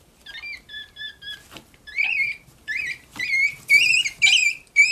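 Baby monkey giving a run of short, high-pitched squealing calls, each wavering in pitch, about two a second, starting about half a second in and growing louder. They are fear calls from a frightened baby monkey.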